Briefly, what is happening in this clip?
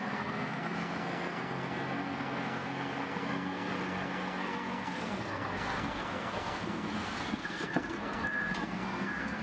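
Diesel engine of a XIAJIN XJ976H block-handler wheel loader running under load, its engine speed rising and falling as it handles a stone block.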